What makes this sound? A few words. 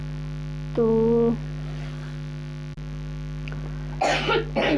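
cough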